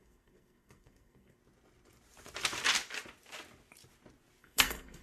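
Desk and computer-keyboard handling sounds: faint scattered clicks, then a short rush of noise about two seconds in and one sharp knock about four and a half seconds in.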